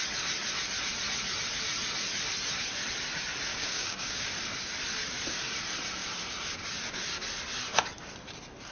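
A moistened board eraser scrubbing a wet chalk design off a Chalk Couture board surface: a steady, scratchy rubbing that eases slightly near the end, with a single sharp tick about seven and a half seconds in.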